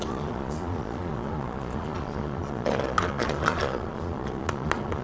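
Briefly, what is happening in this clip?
Small plastic toy pieces handled and set down on a cloth: scattered light clicks and taps with a few short rustles, over a steady low hum.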